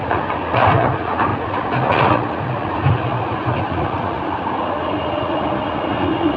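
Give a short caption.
L&T Komatsu hydraulic excavator at work: its diesel engine drones steadily while the bucket digs and loads soil into a tipper truck, with irregular crunches and knocks of soil and stones.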